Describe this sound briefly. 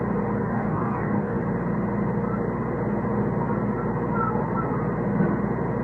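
Low, steady hum and hiss of an old, narrow-band recording of a quiet church room.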